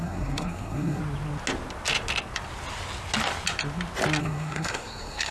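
Cordless drill-driver running in short bursts, driving screws for a metal door latch into wood, with sharp clicks and knocks from the latch and screws and a quick cluster of clicks near the end.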